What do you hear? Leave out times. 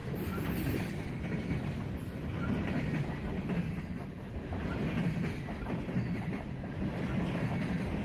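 Mixed freight train passing close by: tank cars, boxcars and covered hoppers rolling past with a loud, steady rumble and wheels clattering over the rail joints.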